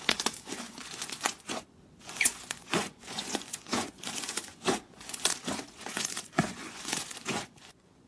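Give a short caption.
Thick clay slime being squeezed, stretched and pressed by hand, giving a dense run of sharp crackling clicks.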